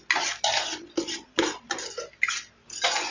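A metal spatula stirring and scraping thick curry paste around a pan, in repeated short strokes, about two or three a second.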